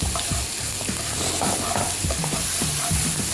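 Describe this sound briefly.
Chopped garlic and ginger sizzling in hot oil in a nonstick frying pan, with a spatula stirring and scraping the pan in quick, irregular strokes.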